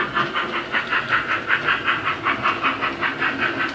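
Wheeltappers DCC sound decoder in a Hornby GWR Dean Single model locomotive, playing steam exhaust chuffs through a small sugarcube speaker as the model runs. The chuffs come in a steady, even beat of about five a second.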